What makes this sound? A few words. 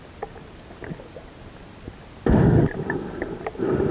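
bubbles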